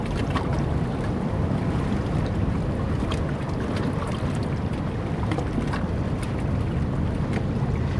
Jizazalay, Ponso no Tao - Waves and tides
Waves and tides
Zoom H2n MS +XY